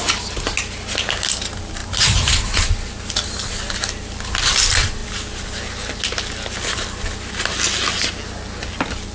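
A padded paper mailer envelope being torn open and handled by hand: irregular short rips and crinkles, loudest about two and four and a half seconds in, as the card inside is worked out.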